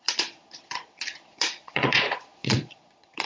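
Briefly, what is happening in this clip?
Tarot cards being shuffled by hand.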